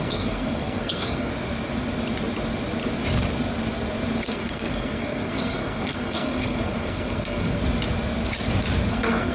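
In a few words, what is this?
canary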